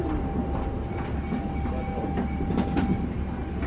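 Steady low drone with a thin constant whine from a parked airliner's ground systems at the open boarding door, with a few light knocks of luggage being handled.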